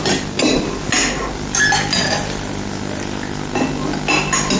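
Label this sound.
cutlery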